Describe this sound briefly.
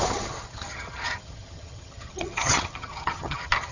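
Hardcover picture book being opened and its pages turned: paper swishing with a few light taps and clicks.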